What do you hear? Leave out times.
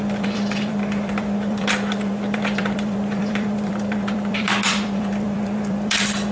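Plastic computer keyboard keys clicking and clacking as an eclectus parrot pecks and pries at them with its beak: a run of small ticks.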